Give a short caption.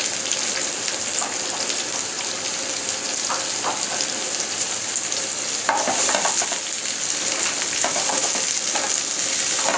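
Hard tofu strips, sliced onion and capsicum sizzling in oil in a frying pan, with a steady hiss throughout.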